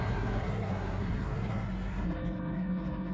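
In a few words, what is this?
excavator engine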